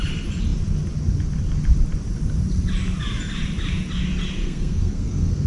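Two buzzy, rasping animal calls, each about a second and a half long: one at the start and one about two and a half seconds in. Under them runs a low steady hum.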